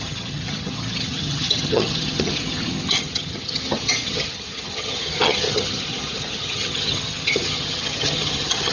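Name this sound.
frying food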